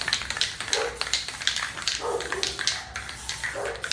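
Aerosol spray paint cans being handled and shaken: a quick series of sharp metallic clicks from the mixing ball rattling inside the can.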